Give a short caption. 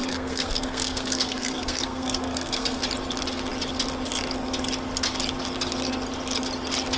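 Lathe running with a steady hum while a 1-5/8-inch taper-shank twist drill cuts into a spinning steel hydraulic rod.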